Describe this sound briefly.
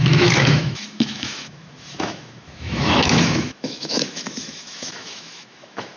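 Fabric rustling and swishing as folded clothes, camouflage cargo trousers and a knit beanie, are pulled from a wardrobe shelf and handled, in several separate bursts.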